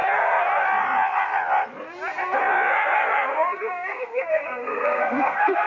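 A team of excited racing dogs, held back on their line at a start, yelps and howls in a continuous wavering chorus, with a run of quick short yelps near the end. This is the typical pre-start clamour of working sled dogs eager to run.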